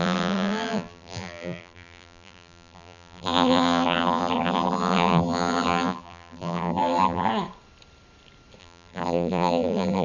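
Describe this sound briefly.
A pug growling while he defends a treat he is chewing.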